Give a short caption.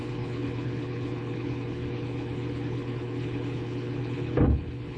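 A steady low machine hum, as from a running motor or appliance, broken by three short thumps.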